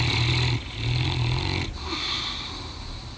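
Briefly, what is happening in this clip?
Saint Bernard snoring in its sleep.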